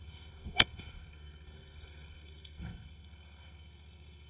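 Golf tee shot: a club swung through, with a short swish, then one sharp crack as it strikes the ball about a second in.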